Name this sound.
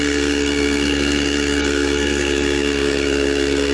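model engine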